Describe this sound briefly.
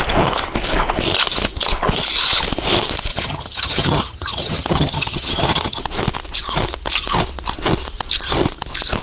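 Close-up crunching and chewing of a mouthful of crunchy, icy food: a quick, uneven run of crisp crunches as it is bitten and chewed.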